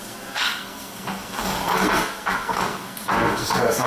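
Kitchen handling noises: a few short knocks and clatters, such as a drawer or cupboard being opened and shut, the loudest a sharp knock about three seconds in, with some faint voice underneath.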